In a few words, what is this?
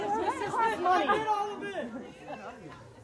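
people chatter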